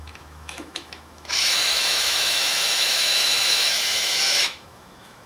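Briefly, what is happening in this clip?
Metabo cordless drill-driver running screws into a steering wheel's hub flange.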